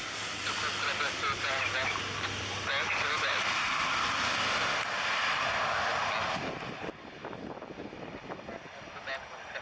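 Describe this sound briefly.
Beechcraft King Air C90 twin turboprop landing.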